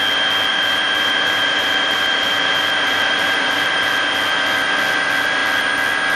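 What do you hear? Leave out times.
Helicopter cabin noise: a steady turbine and gearbox whine made of several held tones over a rushing noise.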